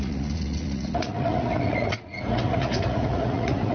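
Steady hum of workshop machinery with a few sharp metal clinks, changing abruptly about two seconds in.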